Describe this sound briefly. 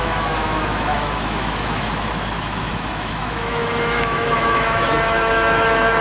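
Large mobile crane's diesel engine revving under load as it lowers a precast concrete culvert section.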